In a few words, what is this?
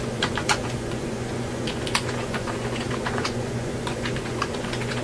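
keyboard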